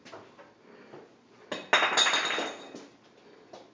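A loud clatter with a clinking, metallic ring, starting just before two seconds in and dying away over about a second, between soft scattered knocks.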